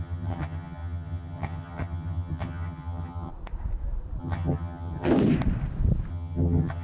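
Gusty wind buffeting the microphone, with faint sharp cracks about a second apart. About five seconds in comes one much louder report: a .30-06 rifle shot at an exploding target, ringing out and fading.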